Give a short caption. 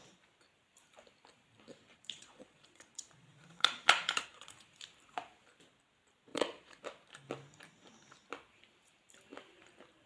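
Close-up biting and chewing of a crunchy food.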